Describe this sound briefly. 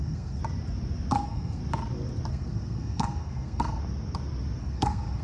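Steady, high-pitched insect chorus in summer vegetation, with a low background rumble.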